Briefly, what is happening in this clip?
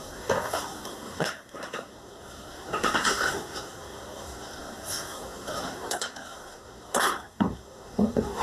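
Workbench handling sounds.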